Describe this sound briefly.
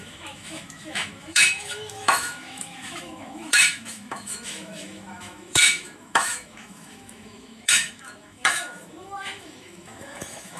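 Cleaver chopping on a thick round wooden chopping board.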